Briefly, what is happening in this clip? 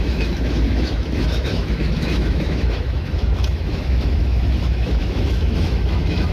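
Freight train of empty flatcars rolling past: a steady low rumble with irregular clacking and rattling of the wheels on the rails.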